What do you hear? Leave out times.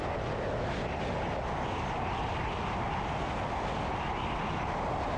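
Rushing airflow over a hang glider in flight, heard as loud wind noise on the microphone.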